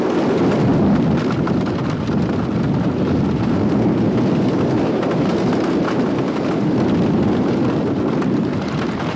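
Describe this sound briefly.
Wooden roller coaster train running at speed along its track, heard from aboard: a steady, heavy rumble and clatter of the wheels on the wooden structure.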